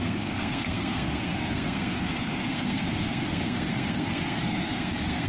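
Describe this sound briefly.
Small waterfall pouring onto rock and into a pool, a steady, even rushing noise.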